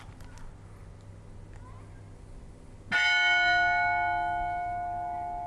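Church bell struck once about two and a half seconds in, ringing on and slowly dying away: one stroke of a slow funeral toll.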